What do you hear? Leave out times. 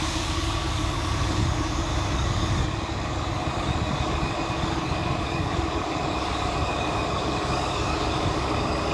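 A diesel locomotive hauling a freight train pulls away and passes by.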